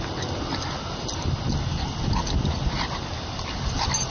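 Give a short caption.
Two pit bull puppies play fighting, making low play-fight noises and panting. A few sharp clicks.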